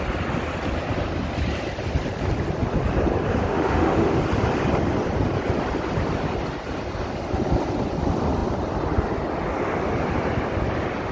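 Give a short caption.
Storm surf breaking on a fine-pebble shingle beach.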